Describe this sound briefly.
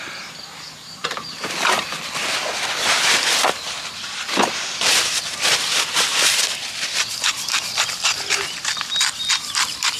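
Wooden hand pepper mill being twisted over a fish fillet, grinding black pepper. A few separate strokes come first.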